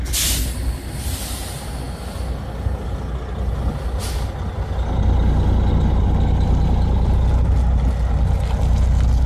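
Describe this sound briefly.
Heavy diesel trucks at a recovery scene.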